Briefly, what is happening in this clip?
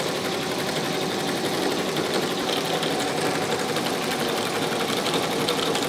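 SGK computerized embroidery machine stitching a metal ball chain down onto fabric through its cording device: a steady, rapid needle clatter.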